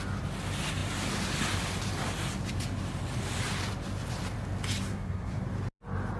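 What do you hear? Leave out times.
Soft silk saree fabric rustling as hands lift and turn its folds, over a steady low hum.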